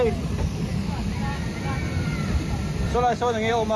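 Voices calling out briefly at the start and again near the end, over a steady low rumble.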